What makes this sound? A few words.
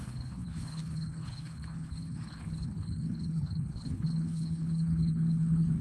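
engine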